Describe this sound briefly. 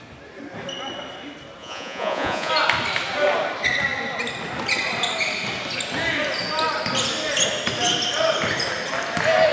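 Basketball game in a large echoing gym: a ball bouncing on the hardwood court among the voices of players and onlookers. Quieter during the free-throw setup.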